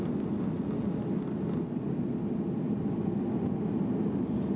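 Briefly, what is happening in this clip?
Steady airliner cabin noise from inside the plane on its approach to land: a constant low rumble of engines and airflow, with a few faint clicks.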